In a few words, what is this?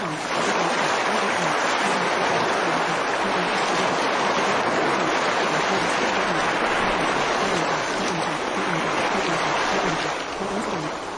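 water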